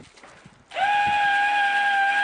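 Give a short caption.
Ryobi cordless drill driving a travel trailer's tongue jack.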